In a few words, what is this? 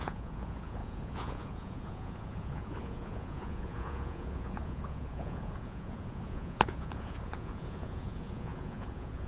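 dog splash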